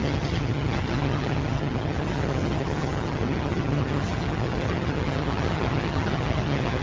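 Tsunami surge of floodwater and debris rumbling: a steady, deep roar with a hiss over it.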